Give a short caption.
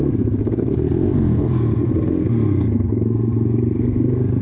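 Stomp pit bike's small single-cylinder four-stroke engine running and revving up and down as the bike is ridden over a rough dirt trail, with scattered knocks from the bike over bumps.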